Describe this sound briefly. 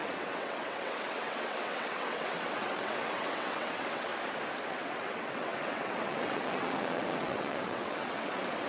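Small waves breaking and washing up a sandy beach, a steady rush of surf and foam.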